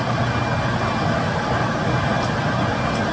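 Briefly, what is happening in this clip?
Stove vent fan running with a steady whir and a faint thin whine on top.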